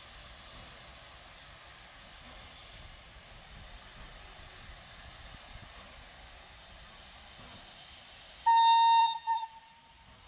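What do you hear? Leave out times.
FS Class 740 steam locomotive standing at a platform with steam hissing steadily.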